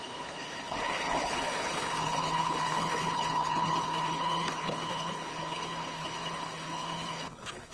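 Kenwood electric meat grinder running while it minces meat: a steady motor whine with a low hum. It grows louder about half a second in and stops suddenly near the end.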